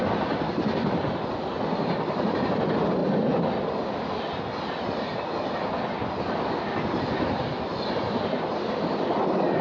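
AC Duronto Express coaches running past at speed, a steady loud rolling rumble and rattle of wheels on rail, with clickety-clack and louder swells of wheel clatter just after the start, about three seconds in and near the end.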